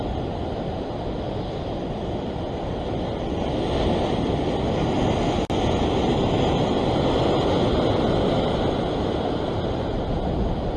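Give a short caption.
Ocean surf breaking and washing over the rocks below, swelling and easing with each wave, with wind buffeting the microphone.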